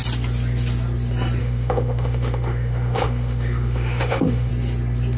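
Plastic clicks and knocks as pleated filter cartridges are handled and fitted into the black plastic housing of a Marineland Penguin 350 power filter: about five separate taps, the loudest a little past halfway, over a steady low hum.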